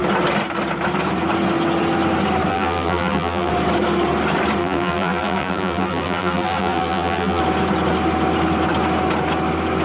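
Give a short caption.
Bobcat skid-steer with an asphalt grinder attachment, its engine running steadily.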